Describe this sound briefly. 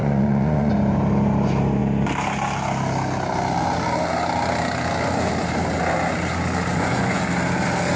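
Heavy engine of tree-crew machinery running steadily.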